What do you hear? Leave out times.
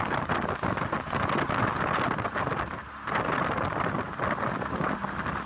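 A car driving at speed, with wind rushing past and buffeting the microphone over the road noise in uneven gusts.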